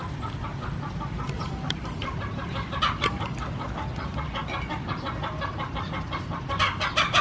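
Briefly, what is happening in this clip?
Chickens clucking.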